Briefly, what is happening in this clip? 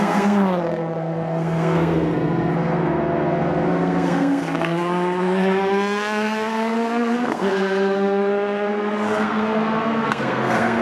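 Race car engines on a circuit, several cars in turn, revving up through the gears with a sudden drop in pitch at each upshift and falling away as they slow for corners.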